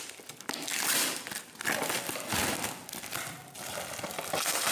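Bubble-wrap packaging crinkling and rustling as it is pulled and handled out of a cardboard parcel, in several short bursts, the loudest near the end.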